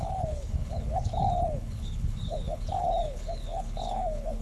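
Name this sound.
dove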